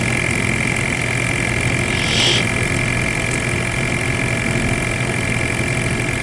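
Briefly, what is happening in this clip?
Sampling pump of a Riken Keiki FI-21 gas analyzer switched on and running steadily, a small motor's thin steady whine over a low hum, drawing gas from the anesthetic vaporizer's output for measurement.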